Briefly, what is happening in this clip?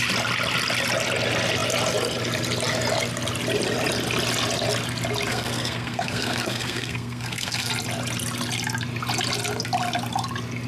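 Water pouring from the two metal hose barbs of a diesel heater's heat-exchanger core into a glass measuring jug, splashing into the water already there as the core drains.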